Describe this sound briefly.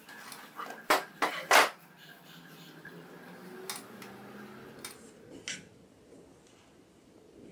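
Knocks and clatters of a plywood hold-in jig being handled and adjusted on an aluminium table saw fence rail.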